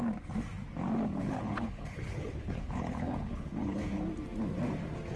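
A tiger and a lion growling and snarling as they fight: low, rough growls that run on without a break, rising and falling in pitch.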